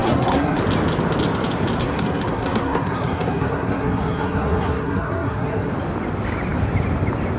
a small metal plate attached to a construction fence, rattling in the wind